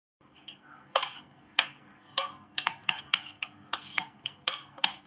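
Steel spoon stirring curd and chopped vegetables in a stainless steel bowl, clinking against the bowl's side: a few separate knocks at first, then quicker, about four a second.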